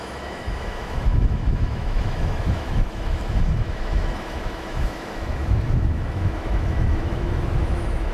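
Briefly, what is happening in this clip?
Heavy mobile crane's diesel engine running under load while it holds and swings a suspended locomotive.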